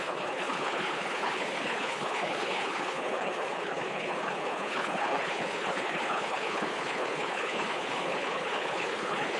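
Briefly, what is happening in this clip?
Steady rushing hiss of water from a ladder truck's elevated master stream spraying onto a building fire.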